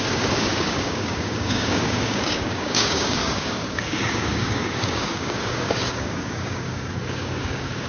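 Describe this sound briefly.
Sea surf washing onto a sandy beach: a steady rush of wave noise.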